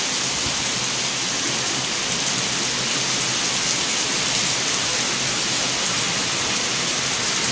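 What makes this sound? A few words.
rain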